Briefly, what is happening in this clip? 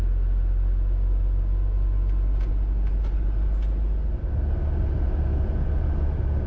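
Engine and road rumble inside the cab of a classic Hymer motorhome on the move.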